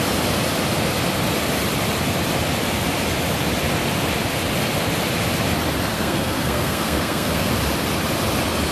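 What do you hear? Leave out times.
Waterfall cascading down a rock chute into a deep plunge pool: a steady, even rush of white water.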